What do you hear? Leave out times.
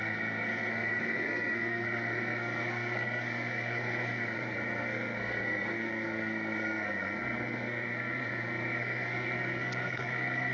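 Motorcycle engine running at road speed.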